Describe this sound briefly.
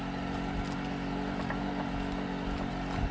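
An engine aboard a fishing boat running steadily at a constant speed, a low, even hum.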